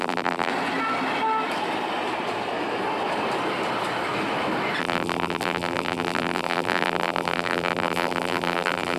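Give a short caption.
ALCO diesel locomotive approaching, its engine running and growing slowly louder.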